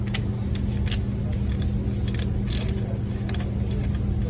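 Light, irregular metallic clicks and ticks as a tape-wrapped pull rod is twisted against the threaded breakaway stud of a tube plug, working it off. A steady low hum runs underneath.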